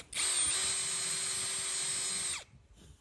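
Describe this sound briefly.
Cordless drill with a twist bit boring a hole into a clamped block of wood.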